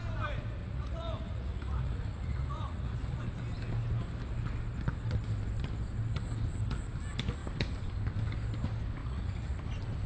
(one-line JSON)
{"title": "臺灣大學, Da'an District, Taipei City - At the University Stadium", "date": "2015-07-02 19:40:00", "description": "At the University Stadium", "latitude": "25.02", "longitude": "121.54", "altitude": "17", "timezone": "Asia/Taipei"}